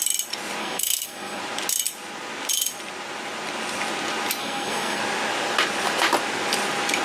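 A 1/2-inch drive ratchet wrench clicking in four short bursts as its handle is swung back and forth, with an impact socket on an extension fitted. A few single sharp metal clicks follow about five and a half seconds in.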